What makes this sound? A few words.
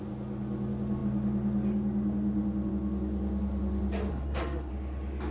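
elevator pump motor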